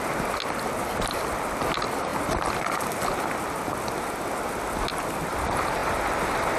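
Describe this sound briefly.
Steady rush of a shallow mountain river running over stones, with a few scattered small clicks and knocks on top.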